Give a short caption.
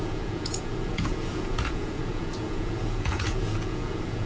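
Irregular, sparse keystrokes and clicks on a computer keyboard, over a steady low hum.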